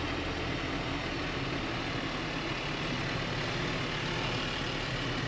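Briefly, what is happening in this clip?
Fendt 942 tractor running under load while pushing chopped alfalfa up a silage pile with a push-off blade, its engine steady and growing louder as it comes closer, with a faint high whine above the engine note.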